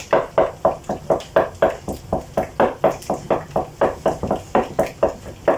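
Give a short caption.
Wooden spoon beating thick crêpe batter in a bowl.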